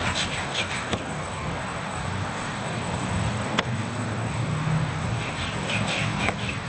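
Slow front kicks striking a foam kick pad: three sharp slaps a little over two seconds apart, the middle one the loudest. Birds chirp in short bursts in the background.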